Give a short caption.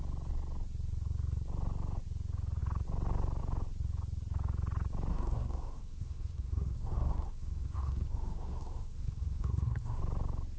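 Siamese cat purring steadily.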